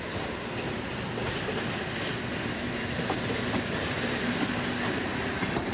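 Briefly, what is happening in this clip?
Japanese Class ED75 electric locomotive approaching and passing slowly with a works train of rail-carrying flat wagons.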